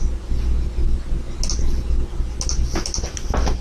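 Computer mouse and keyboard clicks: several short, sharp clicks spaced irregularly, bunched more closely in the second half, over a faint steady low hum.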